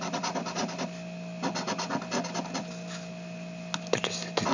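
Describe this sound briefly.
A coin scratching the coating off a paper lottery scratch-off ticket, in short runs of quick back-and-forth strokes with brief pauses between them.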